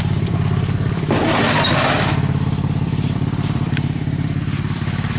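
Off-road garden tractor's small engine running at a steady idle, with a brief rush of noise about one and a half seconds in.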